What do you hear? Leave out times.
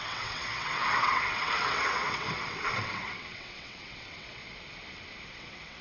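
Truck and trailer tyres hissing through water on a wet, slippery test surface.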